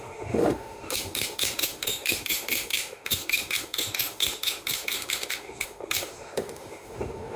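A fast run of sharp clicks and scratches from hands and tools being handled at a repair bench, about five or six a second. It starts about half a second in and stops about five and a half seconds in, over a faint steady high hum.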